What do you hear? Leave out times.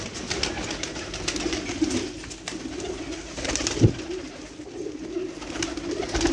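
Domestic pigeons cooing continuously, a low wavering warble.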